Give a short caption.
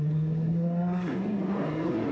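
Car engine heard from inside an open-top convertible, pulling through the gears.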